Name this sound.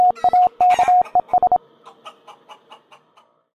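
sound effects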